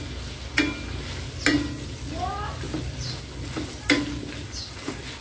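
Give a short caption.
Ground pork and julienned carrots sizzling in a nonstick wok while a wooden spatula stirs and scrapes through them, with irregular clicks against the pan.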